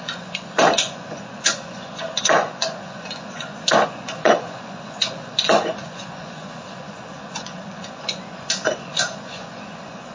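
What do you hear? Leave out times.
Metal wrench clinking and knocking against the water pump's pipe fittings while a connection is tightened.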